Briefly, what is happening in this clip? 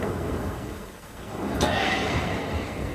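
A woman breathing deeply and audibly through the mouth in a slow rhythm, with hissing exhales as she presses the Pilates reformer carriage out.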